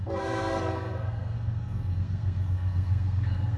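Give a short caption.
Florida East Coast GE ES44C4 diesel locomotive approaching, its engine rumble growing steadily louder, while its air horn sounds the grade-crossing signal: long, long, short, long.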